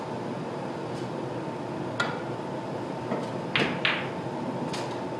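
Snooker balls clicking: a sharp click about one and a half seconds in, then a loud pair of clacks about three and a half seconds in and a few lighter knocks as the cue ball strikes the yellow and the balls run on. A steady faint hiss with a thin high hum lies underneath.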